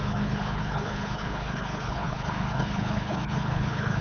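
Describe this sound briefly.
LGB G-scale model train running along garden-railway track: a steady low hum from the motor and gears that shifts in pitch now and then, with scattered clicks from the wheels on the rails.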